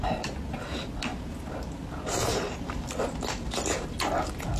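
Close-miked wet chewing and lip smacks of a person eating spicy braised fish, with many small mouth clicks and a louder noisy sound a little past two seconds in.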